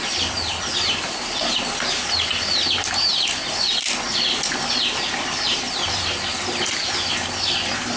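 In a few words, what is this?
bird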